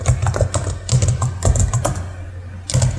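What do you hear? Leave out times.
Typing on a computer keyboard: a quick run of key clicks.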